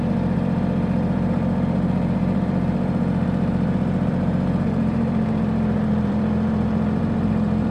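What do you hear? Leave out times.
Kubota compact tractor's diesel engine running steadily up close while its front-loader grapple sets a log onto the sawmill bed.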